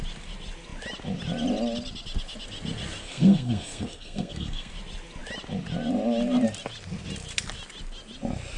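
A Cape buffalo bull bellowing in distress about four times, a couple of seconds apart, while lions growl as the pride grips and pulls at it.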